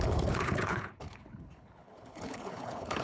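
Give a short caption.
Balls, crystal balls among them, rolling one after another down a long rain-gutter run and clattering into a plastic pipe elbow.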